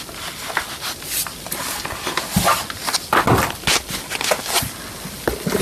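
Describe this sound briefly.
Black patent T-strap shoes being unbuckled, pulled off and set down on a wooden parquet floor.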